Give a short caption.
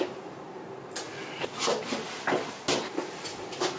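Irregular clicks and knocks of a person moving about a small room and handling things.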